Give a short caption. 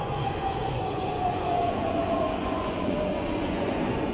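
Jet engines of large twin-engine airliners passing low overhead.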